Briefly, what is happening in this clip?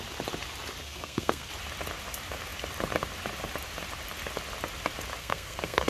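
Steady rain falling under trees onto leaves and a wet paved path, with many separate drop hits standing out from the even hiss.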